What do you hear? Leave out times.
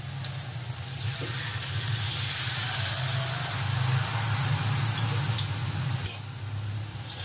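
Hot oil in a wok sizzling loudly as rempeyek (peanut cracker) batter is poured into it by the ladleful. The sizzle swells several times as fresh batter goes in.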